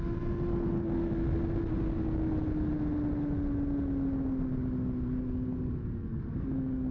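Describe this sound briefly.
Suzuki GSX-R1000's inline-four engine running under way at high revs.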